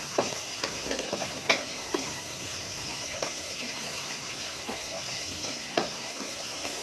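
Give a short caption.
Sliced onions and carrots sizzling in oil in a metal wok, stirred with a wooden spatula that scrapes and knocks against the pan now and then.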